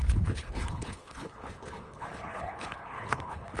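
A Rottweiler and its walker stepping along a gravel path, with irregular light crunches and clicks, and the dog panting.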